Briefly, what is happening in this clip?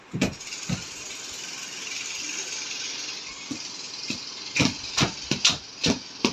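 A small wet dog scrambling and rubbing itself on a bedspread while a child plays with it. A run of sharp slaps and thumps on the bed.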